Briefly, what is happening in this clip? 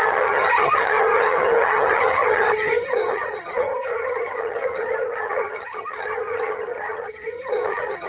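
A pack of Ariégeois hounds bays together in full cry, many howling voices overlapping as the hounds run on a wild boar's trail.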